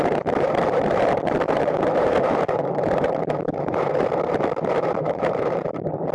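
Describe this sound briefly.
Eyewall winds of a major hurricane, over 150 mph, blasting a storm-surge camera probe and rumbling over its microphone as one loud, steady rush.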